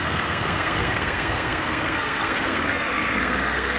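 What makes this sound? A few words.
snow blower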